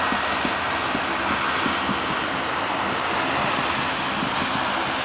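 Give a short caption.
De Havilland Canada Dash 8 Q400 turboprop taxiing, its two Pratt & Whitney Canada PW150A engines and six-blade propellers making a steady hum with a low buzzing tone under a broad rushing noise.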